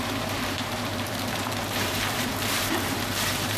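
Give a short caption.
Chicken rice sizzling in a frying pan as a spatula stirs and turns it, with frequent sharp clicks and scrapes of the spatula against the pan.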